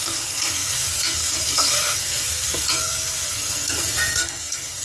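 Chopped onions frying in hot oil in a stainless steel pot, a steady sizzle, while a metal spatula stirs them with irregular scrapes and clicks against the pot.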